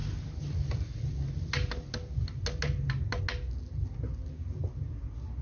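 A steel ladle clinks sharply against a metal mixing bowl and a cast-iron mould a handful of times in quick succession in the middle, with fainter taps after, as rice-flour batter sizzles faintly on the hot mould. A steady low rumble runs underneath.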